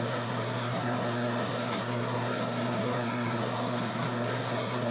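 Electric hair clippers running with a steady low hum and buzz, unchanging throughout.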